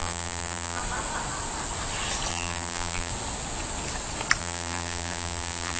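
Steady high-pitched trilling of night insects, with small clicks of a spoon against a plate as someone eats, one sharper clink about four and a half seconds in.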